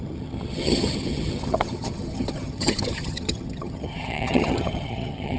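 Shallow lake water sloshing and splashing at the shoreline as a chain pickerel is lowered by hand and let go, with a few short splashy washes.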